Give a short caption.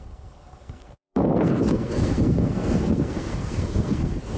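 Wind buffeting the camera microphone in uneven low gusts, with a few brief knocks.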